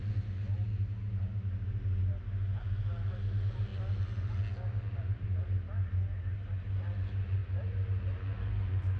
Silverstone Circuit, Towcester, UK - british motorcycle grand prix 2013 ...
moto3 fp3 2013...
30 August 2013